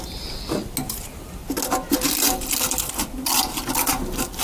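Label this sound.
pine cones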